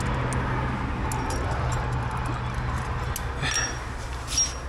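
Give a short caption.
Climbing gear clinking.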